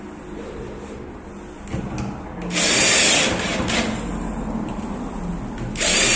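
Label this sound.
cordless drill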